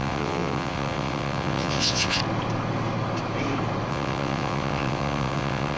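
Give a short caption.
Box truck's engine idling with a steady hum heard inside the cab.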